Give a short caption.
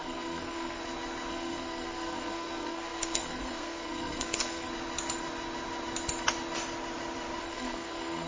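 Steady hum of a computer with several fixed tones.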